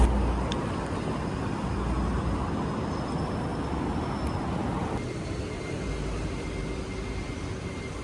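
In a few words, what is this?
traffic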